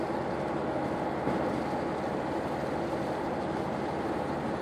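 Steady rumbling running noise heard from aboard a moving boat: its engine and the rush of water, even and unbroken.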